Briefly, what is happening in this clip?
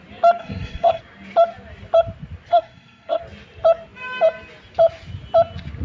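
A man imitating a barbet's call with his mouth.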